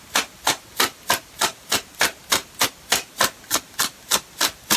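A tarot deck being shuffled overhand: a steady, even run of sharp card slaps, about three a second.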